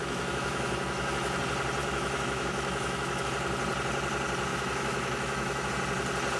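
Shrimp boat's engine running steadily, a constant drone with an even low pulse under it.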